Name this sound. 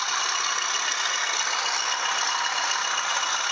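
model locomotive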